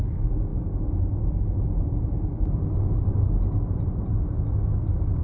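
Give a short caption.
Steady low road rumble heard inside a car driving at freeway speed: tyre and engine noise.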